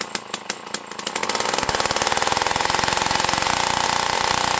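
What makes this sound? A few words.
auger engine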